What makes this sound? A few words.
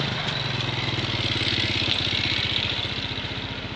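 backhoe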